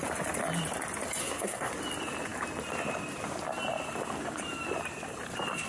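Outdoor marsh ambience: a short high chirp, falling slightly in pitch, repeats about once a second over scattered clicks and rustles.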